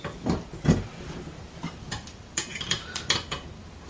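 Light metallic clicks and taps of an Allen wrench seated in and turning the small grease-port plug on a brush cutter's gearbox head, a few separate sharp ticks spread out with quiet between them.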